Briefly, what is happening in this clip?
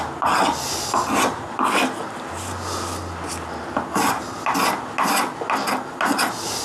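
A hand spokeshave taking short cuts along the edge of a curved timber cutout, easing the sharp edges.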